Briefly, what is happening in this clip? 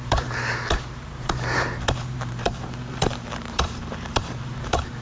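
Steel hand tamper striking fresh cold-patch asphalt to compact a pothole fill.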